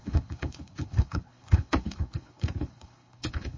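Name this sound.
keyboard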